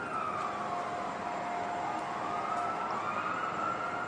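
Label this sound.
siren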